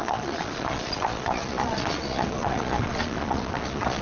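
A carriage horse's shod hooves clip-clopping on pavement at a steady walk, about four hoof strikes a second.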